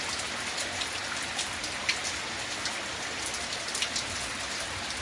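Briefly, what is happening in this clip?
Rain falling steadily, with scattered sharp ticks of drops striking close by.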